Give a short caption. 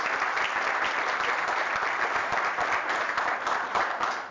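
Audience applauding.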